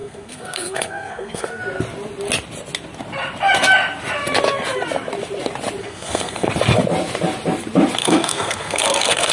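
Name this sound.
plastic bag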